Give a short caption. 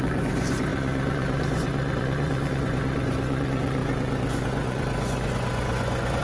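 Iseki TPC15 tracked tractor's three-cylinder diesel engine idling steadily.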